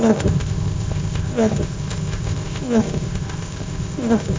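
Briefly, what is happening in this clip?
Car windscreen wipers sweeping across a rain-wet windscreen, five evenly spaced strokes, each a squeak falling in pitch. Underneath runs a steady low rumble of the moving car.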